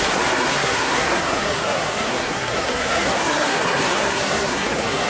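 Steady wash of sea waves on the shore, an even rushing noise with no distinct breaks or impacts.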